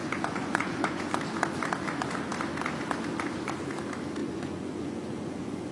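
Scattered applause from a small crowd, sparse claps that thin out and stop about three and a half seconds in. A steady low hum runs underneath.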